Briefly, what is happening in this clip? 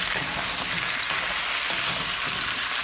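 Potato, onion and carrot slices sizzling steadily as they stir-fry in a pan, with a few sharp clicks.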